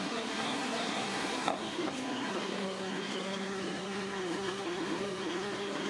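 1972 Dodge prime mover's 6V53 Detroit Diesel, a two-stroke V6, running under way, heard from inside the cab. A steady drone whose note breaks and shifts about one and a half seconds in, then settles again.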